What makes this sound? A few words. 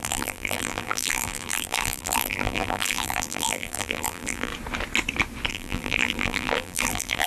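chewing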